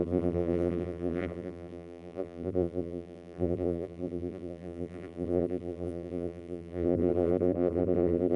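Blizzard wind gusting against the microphone, a rough rushing that eases off for a few seconds and then picks up again.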